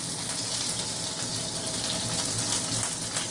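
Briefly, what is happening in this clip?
Nuggets sizzling and crackling in hot oil in a frying pan over a steady hum.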